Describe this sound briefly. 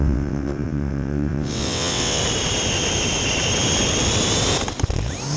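Onboard sound of an RC airplane's motor and propeller in flight, with wind rushing past the airframe.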